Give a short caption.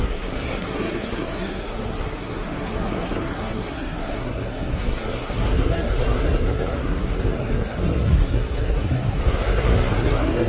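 Wind buffeting the microphone in gusts over a steady wash of surf on the beach.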